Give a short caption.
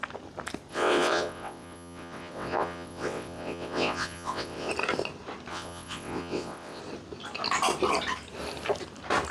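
A person biting and chewing crunchy raw fruit: irregular crunches and wet mouth sounds.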